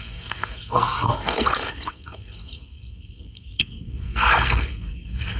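Water splashing in a plastic basin as a caught fish moves in it, with one sharp slap about one and a half seconds in; a brief rustle follows near the end.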